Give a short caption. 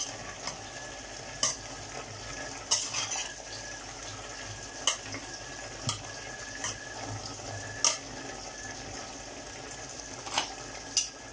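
Slotted spatula stirring vegetables in a steel saucepan, with scattered clinks and scrapes against the pot over a steady faint hiss.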